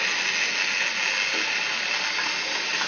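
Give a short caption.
Model trains running on the layout: the steady whirr of the locomotive motors and wheels rolling on the track, with a faint whine and a few isolated sharp clicks.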